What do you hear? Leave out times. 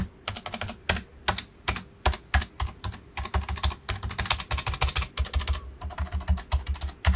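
Typing on a Gamakay LK67 mechanical keyboard fitted with Gamakay Phoenix linear switches.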